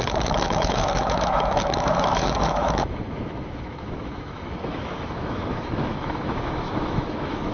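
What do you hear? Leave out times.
Wind buffeting the camera's microphone over the rolling noise of a 1992 Trek 820 rigid-fork mountain bike riding a dirt and gravel trail on knobby Schwalbe Black Jack tyres.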